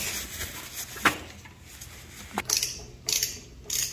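Socket ratchet snugging down the cylinder head nuts on a Honda CT125 engine: a couple of sharp metal clicks, then from about halfway a short burst of ratchet clicking on each back-stroke, roughly every half second.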